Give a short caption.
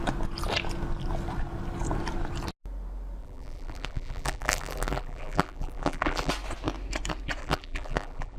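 Close-up biting and chewing of hard ice, with many sharp cracks and crunches. A steady low hum runs under the first part.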